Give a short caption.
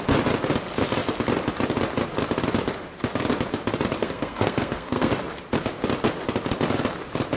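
Fireworks display at full intensity: aerial shells bursting in a dense, unbroken run of bangs, one on top of another.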